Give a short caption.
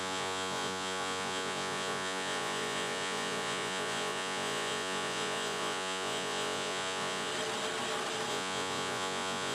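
Bandsaw motor switched on and running steadily with a constant hum.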